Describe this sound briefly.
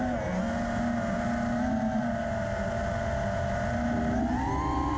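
Four iFlight XING-E 2207 brushless motors and propellers of a 5-inch FPV freestyle quadcopter whining, the pitch following the throttle.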